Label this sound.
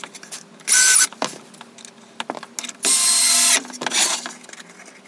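cordless drill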